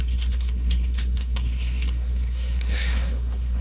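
Typing on a computer keyboard: a quick run of light key clicks as a short line of text is typed, over a steady low electrical hum.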